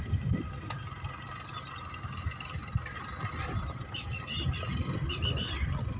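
Small birds chirping in quick bursts from about halfway through, over low rumbling gusts of wind on the microphone.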